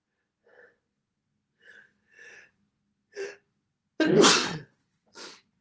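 A man's induced sneeze: a few short catching breaths that grow louder, then one loud sneeze about four seconds in, followed by a shorter burst of breath.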